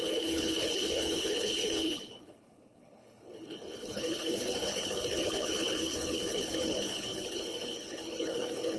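Vintage Singer 301 sewing machine running steadily as it stitches a fabric strip. It stops for about a second and a half, roughly two and a half seconds in, then runs again, quieter near the end.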